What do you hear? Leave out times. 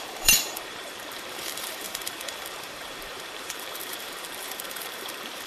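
Cooking over a wood fire: irregular sharp pops and clinks over a faint steady hiss.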